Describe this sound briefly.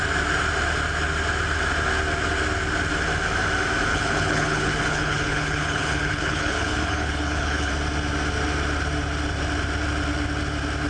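Rotec R3600 nine-cylinder radial engine of a Hatz Classic biplane running in flight, its low note shifting with power changes a few times. Heavy airflow noise buffets the wing-mounted microphone.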